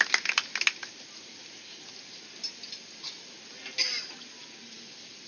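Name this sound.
applause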